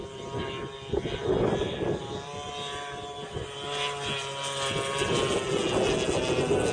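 Gasoline engine of a radio-controlled model airplane running in flight, a steady propeller drone that grows louder in the second half as the plane comes closer. Wind gusts buffet the microphone underneath.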